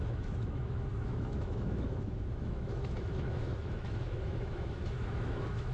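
Steady low rumble of wind buffeting the microphone and road noise from a moving bicycle.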